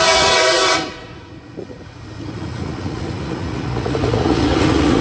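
Tasrail TR-class diesel locomotive's horn sounding one chord-like blast of about a second. The locomotives' engines then rumble, growing louder as they pull up to and pass the crossing.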